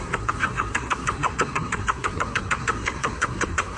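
A person giving a cat a rapid string of kisses on the face, the lip smacks coming about seven a second and getting louder after the first second.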